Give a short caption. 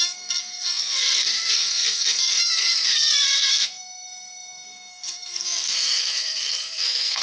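Small electric motors buzzing and rattling against a bent steel wire in a DIY sound-making rig: a faint steady whine.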